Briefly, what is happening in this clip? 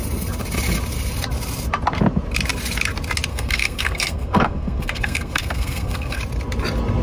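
Toothbrush scrubbing a clear plastic toy-truck part in soapy water over a glass dish.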